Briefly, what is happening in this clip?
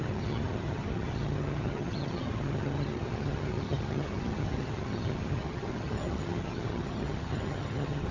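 A CNG-fuelled school bus engine runs with a steady low rumble as the bus creeps forward at walking pace.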